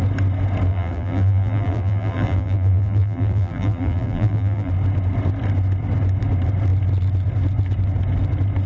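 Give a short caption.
Steady low rumble of wind and road vibration picked up by a seat-post-mounted GoPro Hero 2 on a moving bicycle, with faint scattered ticks from bumps in the pavement.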